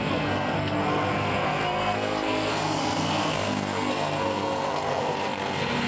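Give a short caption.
Several Briggs & Stratton Animal single-cylinder four-stroke kart engines racing, their overlapping engine notes rising and falling in pitch as the karts come on and off the throttle through the corners.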